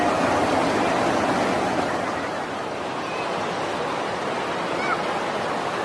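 Stream water rushing over rocks in rapids below a waterfall: a steady rush of noise that drops a little in level about two seconds in.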